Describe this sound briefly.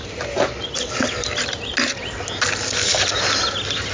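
Handling noise.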